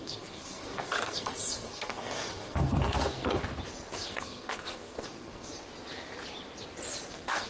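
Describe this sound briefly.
Small birds chirping, a steady scatter of short, high, downward-sliding chirps.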